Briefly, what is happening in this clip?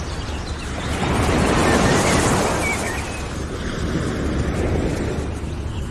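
Outdoor nature ambience.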